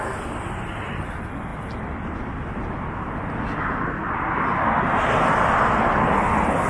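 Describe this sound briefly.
Road traffic.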